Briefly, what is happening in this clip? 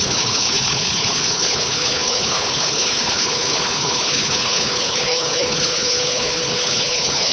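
PET bottle washing line running: a loud, steady mix of machine noise and water pouring into a stainless steel washing trough, with a faint whine coming and going.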